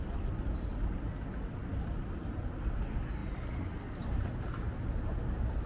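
Outdoor city ambience: a steady low rumble with faint voices in the background.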